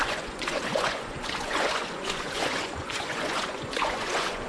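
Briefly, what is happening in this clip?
River water rushing and splashing close by, full of many small sharp splashes.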